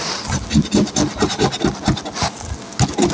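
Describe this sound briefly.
A coin scratching the silver coating off a Gratta e Vinci scratch card in quick, repeated strokes.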